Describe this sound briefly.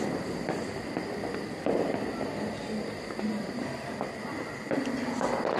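New Year's Eve fireworks going off: an irregular run of sharp cracks and bangs.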